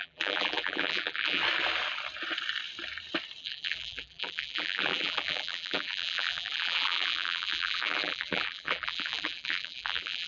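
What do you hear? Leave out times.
Small glass seed beads pouring from a crinkling plastic bag into a clear jar: an irregular trickle of tiny clicks and rattles mixed with bag rustle, coming in uneven spurts.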